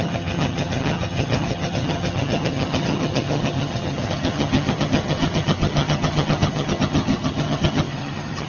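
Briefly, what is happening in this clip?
Diesel tractor engine running loud and hard during a tractor pull.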